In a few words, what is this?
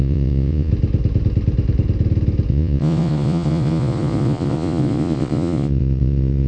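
dirt bike engine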